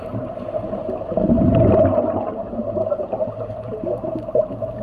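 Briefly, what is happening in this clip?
Scuba diver breathing through a regulator, heard underwater through the camera's housing: a short hiss of each inhalation.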